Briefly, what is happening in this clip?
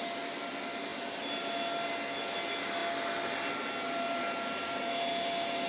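Vacuum cleaners running: a steady whirring hum with constant high-pitched whine tones, from a stick vacuum pushed over a parquet floor and robot vacuum cleaners working around it.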